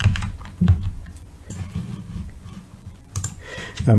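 Computer keyboard keystrokes: a few separate key taps in the first second and another pair near the end, over a faint steady low hum.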